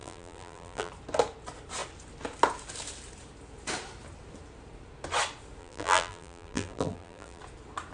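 Small cardboard trading-card boxes being handled: a scattered series of light taps and knocks, with a few brief scrapes, as boxes are slid out of a larger box and set down on a tabletop mat. Two dull thuds come a little before the end.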